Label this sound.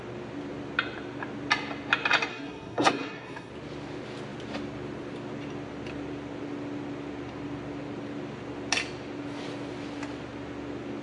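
brake parts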